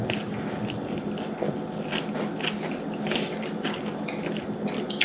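A person chewing a mouthful of fish taco in a soft flour tortilla: faint, irregular soft clicks and smacks of the mouth.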